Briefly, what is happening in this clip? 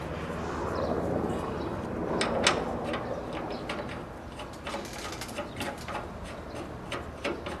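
Scattered clicks and light metal clinks from handling an air conditioner outdoor unit's service-valve fittings and adjustable wrenches.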